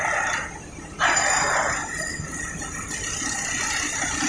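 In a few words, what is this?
machinery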